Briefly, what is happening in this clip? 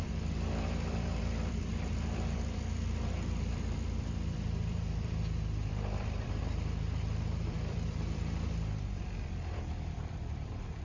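Propeller aircraft's piston engines running, a loud steady drone heard from inside the small cabin as the plane taxis.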